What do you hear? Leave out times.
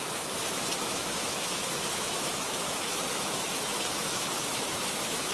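Steady rain falling: an even hiss with many fine ticks of single drops, unchanging in level.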